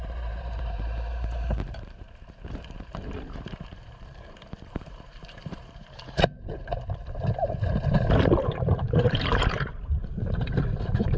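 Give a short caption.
Water gurgling and sloshing, heard underwater, in irregular uneven surges.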